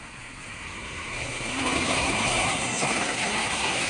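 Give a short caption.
Passenger train hauled by a CC201 diesel-electric locomotive approaching and passing close by.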